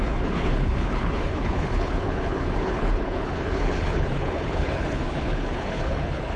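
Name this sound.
train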